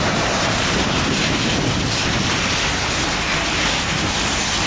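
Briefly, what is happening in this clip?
Empty covered hopper cars of a grain train rolling past: steady noise of steel wheels on the rails, with scattered clicks.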